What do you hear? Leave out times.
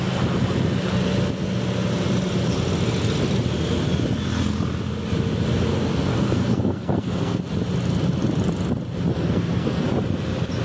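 Steady engine drone with rushing road and wind noise, heard from a moving motorcycle following close behind a loaded log truck on a climbing, winding road.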